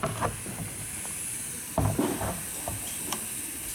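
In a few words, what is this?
brake caliper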